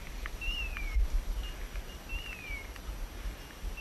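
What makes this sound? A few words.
beeper collar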